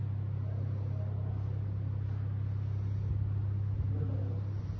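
Steady low hum with a faint hiss above it, dipping briefly near the end.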